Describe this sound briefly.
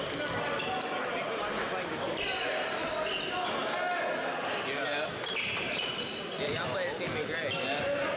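A basketball bouncing on a hardwood gym floor during play, mixed with the chatter and calls of players and spectators in an echoing gymnasium.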